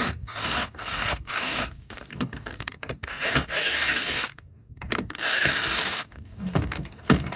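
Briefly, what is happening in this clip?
Cordless drill-driver running in about seven short bursts, backing screws out of the vacuum's plastic housing, with clicks and knocks from handling the plastic parts between bursts.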